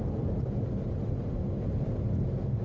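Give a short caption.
Volkswagen Golf Mk7 heard from inside the cabin while accelerating at high speed, from about 100 to nearly 200 km/h. Steady engine drone with heavy road and wind noise; the drone climbs slowly in pitch and grows a little louder.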